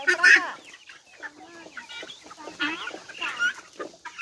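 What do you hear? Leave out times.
A flock of young chickens clucking and calling.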